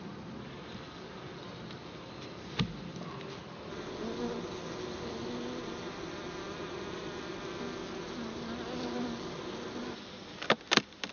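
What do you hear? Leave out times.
Honeybees buzzing in a steady hum around an open beehive.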